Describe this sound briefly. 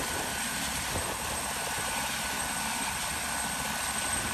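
AS355N twin-engine helicopter running on the ground, its two Safran Arrius 1A turboshaft engines and turning main rotor making a steady whine over a broad rush.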